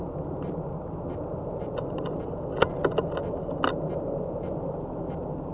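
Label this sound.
air rifle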